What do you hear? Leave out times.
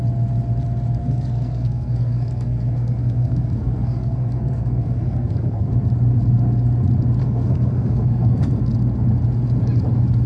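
Steady low rumble and hum inside a moving Shinkansen train car.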